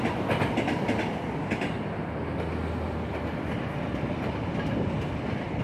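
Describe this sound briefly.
Hankyu electric trains passing on an elevated curve, wheels clattering over rail joints with a faint steady high whine.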